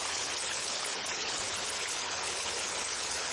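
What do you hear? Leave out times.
Steady rain, a soft even hiss with faint scattered drop ticks.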